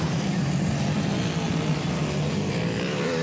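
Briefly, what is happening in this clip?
Motocross dirt bikes' engines running hard during a race, the pitch rising and falling as riders rev and shift.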